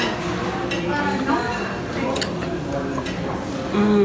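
Restaurant dining-room background: indistinct voices, with a few sharp clicks of cutlery and dishes.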